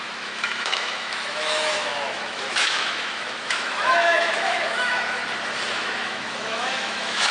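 Ice hockey play: sharp cracks of sticks and puck striking the boards and glass, one about two and a half seconds in and another near the end, with spectators' voices shouting in a large arena.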